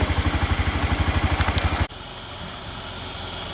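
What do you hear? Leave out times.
Truck engine idling close by, a steady, evenly pulsing chug.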